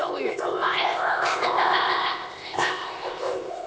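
People laughing and chuckling, loudest in the first half.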